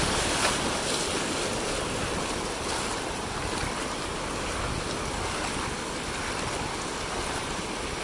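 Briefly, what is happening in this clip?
Sea surf breaking and washing up the beach in a steady rush, with wind rumbling on the microphone.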